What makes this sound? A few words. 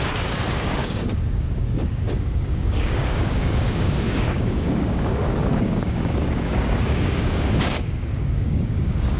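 wind noise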